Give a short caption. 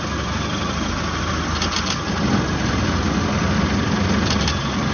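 A vehicle engine idling steadily.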